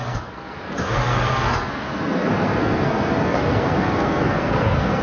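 Steady outdoor rumble and hiss, with a brief thump at the very start.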